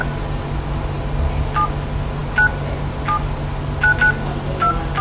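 Smartphone keypad tones as a phone number is dialed: about eight short, faint two-note beeps at uneven intervals, two in quick succession about four seconds in.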